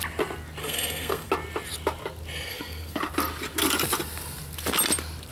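Handling of a wet nylon carp weigh sling as it is lowered onto the mat: rustling fabric with a string of light clicks and clinks from its metal clips, and a louder rustle about five seconds in.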